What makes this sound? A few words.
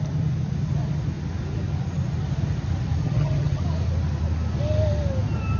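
vehicle engine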